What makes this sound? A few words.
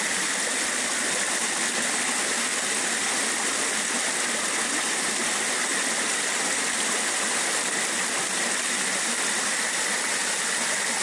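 stream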